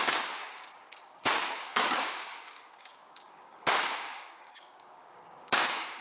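Shotguns fired along a firing line: five loud shots, two close together near the start, then roughly one every two seconds, each followed by a decaying echo.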